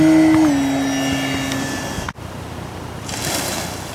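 Electric motor of a radio-controlled model plane spooling up with a quick rising whine, holding steady, dropping slightly in pitch, then cutting off about two seconds in. A brief hiss follows near the end.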